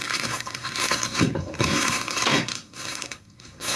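Grey plastic mailer bag crinkling as it is handled and opened, with one sharp loud crackle near the middle. After a short pause, more plastic rustling follows as hands reach into the bag among the clear bags holding the gel polish bottles.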